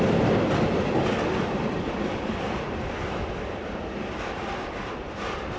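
Freight train of rail tank wagons rolling past, its wheels running on the rails, the sound fading as the train draws away.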